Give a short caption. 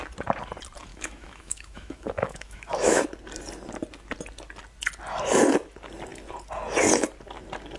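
Close-miked eating of saucy noodles: steady chewing and wet mouth sounds.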